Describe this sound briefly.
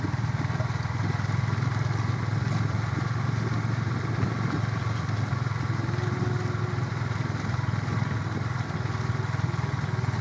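Small motorcycle engine running steadily while the bike is ridden along at an even speed.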